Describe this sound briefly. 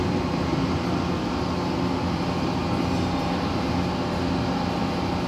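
Heavy-duty lathe running steadily, turning a large metal roller while its tool cuts grooves: a constant mechanical hum and rumble with steady tones in it.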